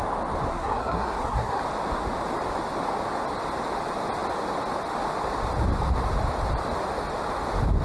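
Shallow river running over stones, a steady rush of water, with low wind buffeting on the microphone about five and a half and seven and a half seconds in.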